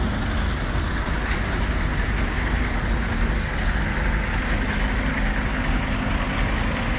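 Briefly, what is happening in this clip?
Street traffic in a jam: a steady low rumble of idling bus, minibus and car engines.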